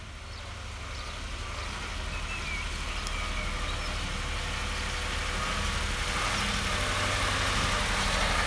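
Heavy dump truck's diesel engine running with a steady low rumble, growing louder throughout as the truck approaches.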